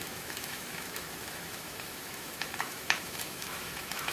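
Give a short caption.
A glowing-hot metal ball sizzling against the material it is burning: a steady hiss broken by scattered crackling pops.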